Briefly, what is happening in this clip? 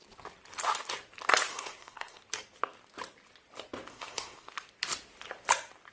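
Glossy slime being squished and kneaded by hand: many irregular wet clicks and pops as air pockets in the slime are pressed and burst, coming in clusters.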